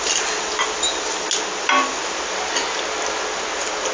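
A few light clicks and knocks of a kitchen utensil against a pan and a small bowl. The loudest comes about two seconds in with a short ring, over a steady low hiss.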